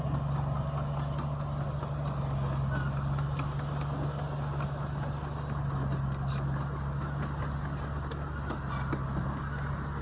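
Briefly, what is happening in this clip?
Heavy construction machine's diesel engine running steadily.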